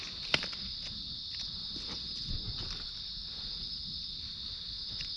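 A steady high-pitched insect chorus, with a few faint footsteps, the clearest about half a second in and around two and a half seconds in.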